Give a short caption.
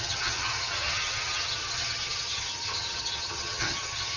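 Battered apple rings deep-frying in a saucepan of hot sunflower oil, a steady sizzling hiss.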